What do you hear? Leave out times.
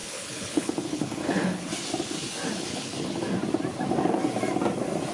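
4F 0-6-0 steam locomotive No. 43924 with a steady loud hiss of escaping steam.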